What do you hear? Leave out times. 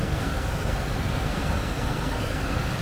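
Open-air night market ambience: a steady low rumble with faint crowd voices mixed in.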